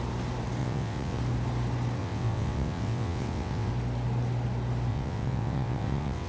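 Steady low hum of a moored boat's engine idling.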